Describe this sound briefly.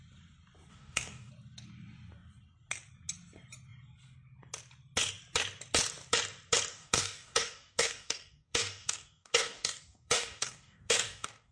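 Hammer blows on a metal shoe being nailed to a cloven hoof.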